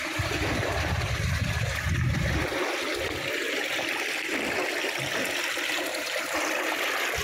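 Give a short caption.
A small garden stream trickling over rocks in a steady wash.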